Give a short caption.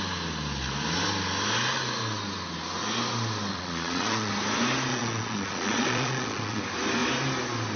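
Mitsubishi Montero Sport's DI-D turbodiesel engine with an aftermarket dual-tip exhaust, free-revved over and over in Park.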